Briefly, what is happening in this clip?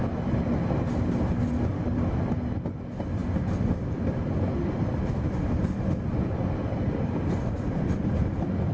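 TasRail TR class diesel locomotives (TR02 leading, TR14) passing with a container freight train.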